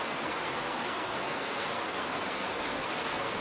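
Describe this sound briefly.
Heavy rain falling steadily, with rainwater pouring off a roof in a stream into a metal barrel.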